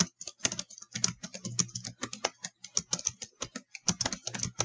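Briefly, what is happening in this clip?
Typing on a computer keyboard: quick runs of key clicks with short pauses between words and phrases as a comment is typed out.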